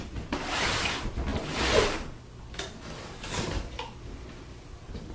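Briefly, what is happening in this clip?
Hands opening a cardboard box: packing tape peeled and torn off the top.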